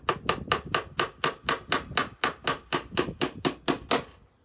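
A hammer driving nails into wooden floorboards: a steady run of rapid blows, about four a second, that stops just after four seconds, then one more blow at the end.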